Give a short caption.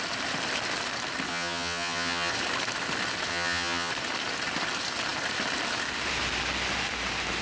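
Steady rain on a city street, heard as a constant hiss of water on the wet pavement, with the low rumble of vehicles passing on the wet road now and then.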